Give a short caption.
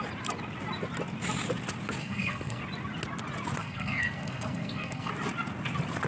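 Small wood fire crackling under an iron kadhai, with scattered sharp snaps, over a faint low hiss.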